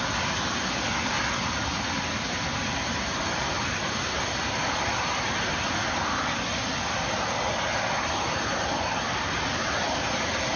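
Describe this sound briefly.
Mi-26 heavy-lift helicopter running on the ground, its two D-136 turboshaft engines and eight-blade main rotor making a loud, steady noise with a high turbine whine.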